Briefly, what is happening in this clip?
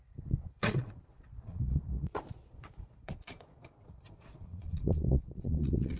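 Clicks and knocks from a metal access hatch panel in a brick wall being unfastened and pulled free.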